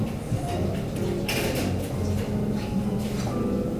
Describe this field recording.
Below the lounge where this was recorded, there was a pianist playing live and a water feature. You can hear the sounds of the piano drifting up to where we sat; the view across the city from so high was so amazing I decided to just sit and look and listen (and record). The cooking sounds are coming from the Molecular Tapas Bar where micro-gastronomic treats are served each night to small groups of just 8 people at a time. You can also hear other people talking, drinks being served, and something of the high-glass/plush-lined interior of this insanely opulent place.